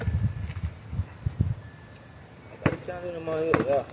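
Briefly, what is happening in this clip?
Basketball bouncing on a packed dirt driveway.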